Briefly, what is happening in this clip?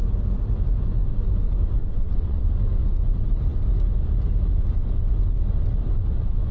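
Car driving on a snow-covered road, heard from inside the cabin: a loud, steady low rumble of engine and tyres.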